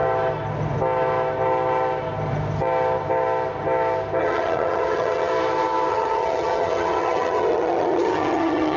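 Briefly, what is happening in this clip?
Amtrak GE P42DC locomotive's K5LA five-chime air horn played as a horn show: a long series of blasts with short breaks.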